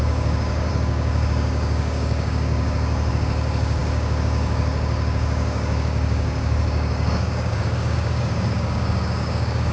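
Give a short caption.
Fishing boat's engine running steadily, a deep hum with a faint steady whine above it.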